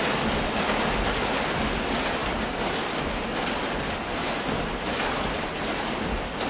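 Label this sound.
school bell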